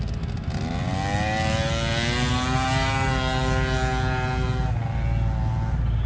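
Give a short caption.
Motorcycle engines running close by over a steady low rumble.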